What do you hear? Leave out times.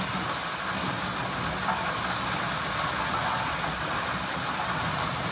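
Large self-propelled wood chipper working under load, chipping logs fed in by its crane and blowing the chips out of its spout, with a tractor engine running alongside. A steady, dense din.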